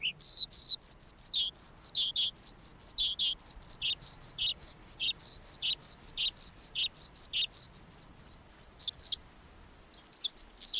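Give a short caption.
Lark calling.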